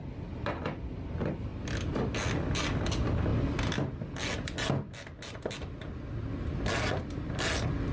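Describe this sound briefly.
Metal clicks and clinks of a socket fitted onto a nut and a ratchet wrench tightening it on a roof-rail bolt from inside a van, the clicks coming in irregular spurts, over a low steady hum.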